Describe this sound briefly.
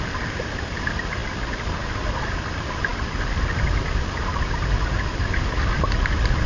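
Shallow river current heard underwater.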